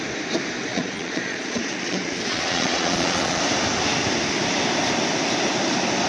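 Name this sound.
ocean waves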